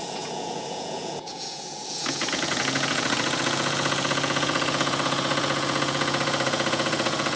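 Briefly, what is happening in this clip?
Small brass model horizontal steam engine running on steam: a fast, even beat of its exhaust and working parts over a steady steam hiss.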